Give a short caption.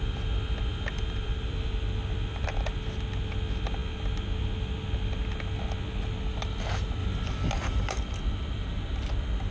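Steady low rumble of surrounding machinery, with scattered light clicks and small metal rattles as a valve actuator and its fittings are handled.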